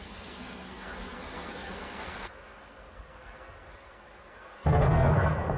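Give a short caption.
Rain falling steadily.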